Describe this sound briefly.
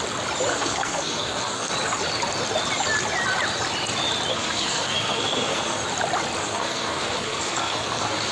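Shallow river flowing steadily over a stony bed, a constant babble of water.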